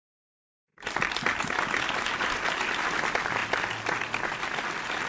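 Total silence for about a second, then a crowd applauding, cutting in suddenly and carrying on steadily.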